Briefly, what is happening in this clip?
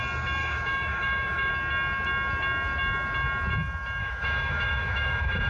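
Railroad crossing bells ringing steadily at an active crossing signal.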